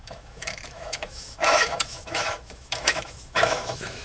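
Yellow 12-gauge plastic-sheathed electrical cable being pulled through a connector into a metal breaker panel, its sheath rubbing and scraping in several short strokes.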